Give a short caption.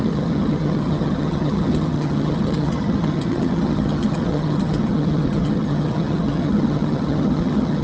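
Steady rushing noise on a Boeing 737 flight deck in flight, airflow and air-conditioning, over a constant low hum.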